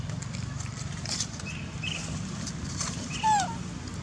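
A baby macaque gives one short, high squeal that arches and falls away, about three and a half seconds in. It comes over faint clicks, rustling and a low steady background rumble.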